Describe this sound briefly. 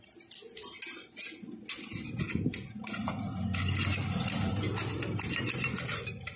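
Light metallic clinks and clatter of metal engine parts and studs handled by hand at a stripped motorcycle engine.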